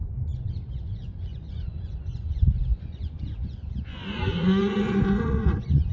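A red deer stag in rut gives one long roar about four seconds in, lasting nearly two seconds: a rutting challenge to a rival stag over a harem.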